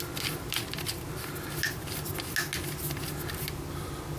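A few light, sharp clicks of small metal parts as the Azodin Blitz 2011 paintball marker's regulator is screwed back together by hand, over a steady low hum.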